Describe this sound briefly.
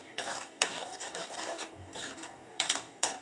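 A spoon stirring thick masala paste in a pan, scraping around the pan with several sharp clinks against its side.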